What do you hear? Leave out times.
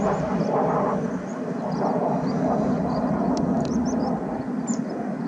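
A passing motor vehicle or aircraft.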